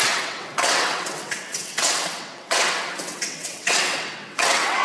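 Sharp stomps and claps from a line of performers, echoing through a large hall at an uneven beat, about one or two a second. A few voices call out near the end.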